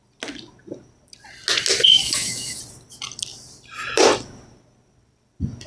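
A few sharp clicks and knocks of kitchen things handled on a countertop, with one louder knock a little past three and a half seconds in.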